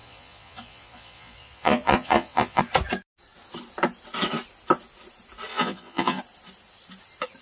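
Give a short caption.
Wooden mallet striking the back of a knife blade to chisel a hole in a green bamboo pole.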